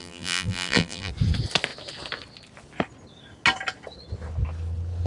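Pickaxe striking a pile of dirt and broken brick rubble: two sharp strikes, about a second in and near four seconds in, with lighter knocks and scraping of loose debris between them. A faint low hum sets in near the end.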